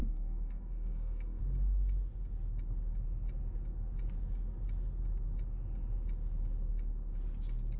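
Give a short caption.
Car cabin rumble from engine and road.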